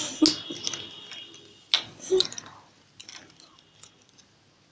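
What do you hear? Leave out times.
Plastic parts of a toy fighter plane that converts into a robot being handled and snapped together by hand. Scattered clicks and light rattles.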